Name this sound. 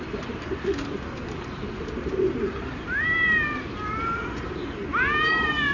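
cat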